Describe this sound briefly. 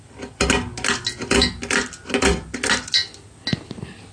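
Ceiling fan pull-chain switches being worked.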